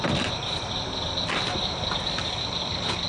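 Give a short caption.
Crickets chirping steadily, with a few faint scattered clicks and knocks.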